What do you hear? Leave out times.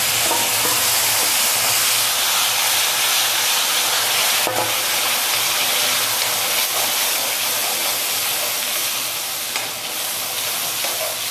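Onion-tomato gravy sizzling as it hits hot spiced oil in a kadai.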